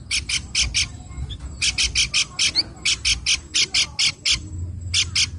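Pelanduk bukit, a babbler, calling in runs of short, sharp, high-pitched notes, several quick notes per run with brief pauses between runs.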